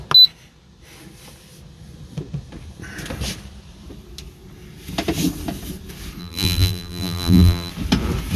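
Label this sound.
hydraulic pump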